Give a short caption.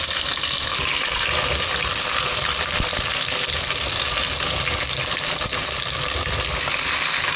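Breaded chicken breast going into hot oil in a stainless steel pot.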